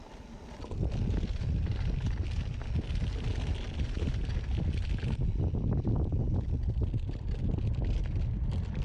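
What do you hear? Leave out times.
Mountain bike riding over rocky gravel singletrack: tyres crunching and the bike rattling, with many small knocks, under a low rumble of wind buffeting an action camera's microphone.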